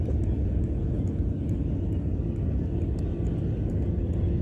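Steady low outdoor rumble, with faint light ticks scattered through it.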